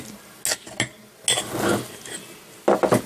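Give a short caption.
Screwdriver prying and tapping at the plastic housing of an air conditioner motor: scattered sharp clicks and knocks of metal on hard plastic.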